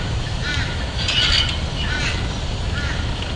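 A bird calling in a run of short, arched notes, about one a second, over a low steady background rumble.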